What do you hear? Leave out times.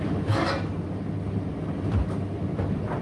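Indesit IDC8T3 condenser tumble dryer running mid-cycle: a steady motor-and-drum hum, with about half a dozen irregular knocks from the load tumbling in the drum.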